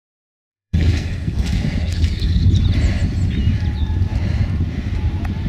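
Silence for about a second, then a steady low rumble of wind on the microphone, with small birds chirping and singing high above it.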